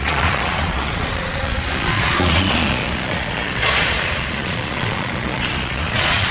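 A basketball thudding in an echoing gym hall: four sharp thuds at uneven spacing, a second or two apart, the second the loudest.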